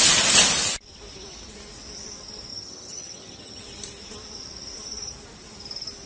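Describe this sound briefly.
Irregular rustling, crackling and sharp knocks for most of the first two thirds. After a sudden cut, a steady high-pitched chirring of insects takes over.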